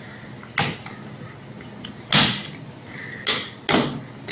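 Five sharp little clicks and taps, irregularly spaced and the middle one loudest: fingers and plastic parts clicking as a cable connector is worked loose from a fusion splicer's screen circuit board.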